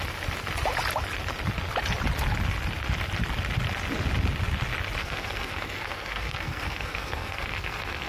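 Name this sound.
water splashing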